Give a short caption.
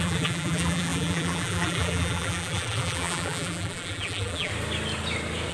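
Outdoor ambience.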